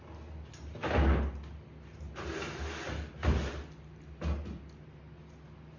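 Three dull thumps, the first and loudest about a second in, the others about two and three seconds later, with a short rustle between the first two.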